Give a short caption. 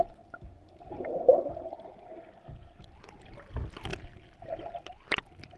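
Seawater surging and gurgling as heard by an underwater camera in its housing, muffled and sloshing, with scattered sharp clicks and knocks throughout.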